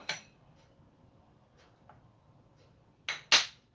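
Metal bowls and a metal plate clinking as food is served by hand. There is one sharp clink a moment in, then two more close together near the end, and the second of these is the loudest.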